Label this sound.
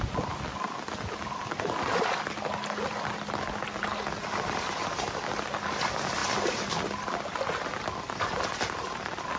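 rain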